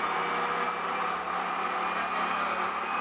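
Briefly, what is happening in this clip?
Series 7000 tram running along its track, heard from inside its rear cab.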